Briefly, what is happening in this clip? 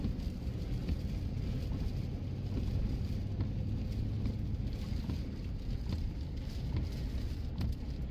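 Strong wind and rain buffeting a vehicle, heard from inside: a steady low rumble with a hiss of rain over it.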